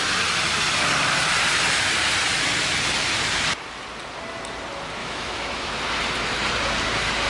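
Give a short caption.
Street traffic with a diesel city bus, a Mitsubishi Fuso U-MP218K, running as it pulls through a junction and away, its low engine note steady over a constant traffic hiss.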